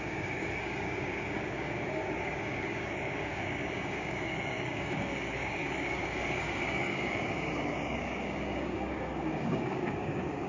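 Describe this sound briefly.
Kobelco SK200-8 hydraulic excavator's diesel engine running steadily under load while digging and loading soil, with a high whine that comes and goes.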